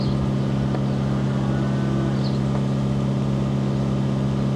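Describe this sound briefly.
A steady, loud motor or engine hum, unchanging throughout.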